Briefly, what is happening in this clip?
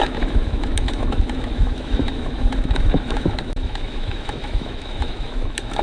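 Wind buffeting the microphone while a mountain bike is ridden along a dirt trail, with scattered clicks and rattles from the bike.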